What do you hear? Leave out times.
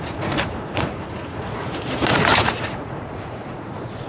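Stiff black panels of a motorcycle bag's inner wall being unfolded and handled on plastic wrapping: scattered taps, clicks and rustles.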